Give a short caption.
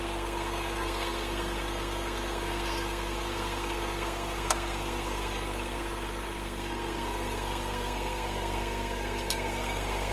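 John Deere 1025R compact tractor's three-cylinder diesel engine idling steadily.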